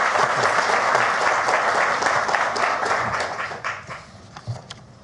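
Audience applauding, then dying away about three and a half seconds in, leaving a few faint knocks.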